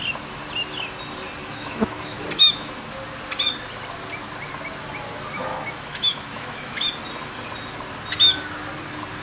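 Budgerigars chirping: short, high chirps scattered throughout, with a few louder, sharper calls about two and a half, three and a half, six and eight and a half seconds in.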